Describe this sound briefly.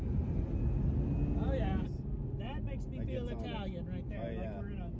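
Electric-converted Fiat X1/9 driving by: tyre and road noise with a faint whine that shifts in pitch, and no engine note.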